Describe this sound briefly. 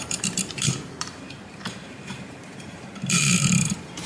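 Hand screwdriver driving small screws into a graphics card cooler's plastic replacement fan, giving scattered light clicks and ticks of metal and plastic.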